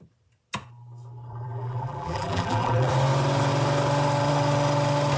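1960s Emerson Pryne wall exhaust fan starting with a click about half a second in. Its motor hum and air rush rise in pitch as it spins up over about two seconds, run steadily, then fall in pitch near the end as it starts to slow.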